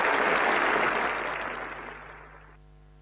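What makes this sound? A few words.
applause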